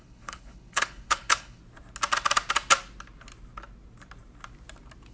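Carriage mechanism of a 1920s Monroe Model K mechanical calculator clicking as its crank handle is turned by hand: a few sharp metallic clicks, a quick run of clicks about one and a half seconds in, then scattered lighter ones. The handle catches a little as it turns, which the owner can't explain.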